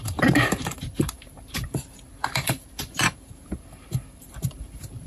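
Light plastic clicks and taps from handling a small Archival Ink stamp pad, which is opened and dabbed for inking a rubber stamp. There is a short rustle and cluster of clicks near the start, then scattered single clicks.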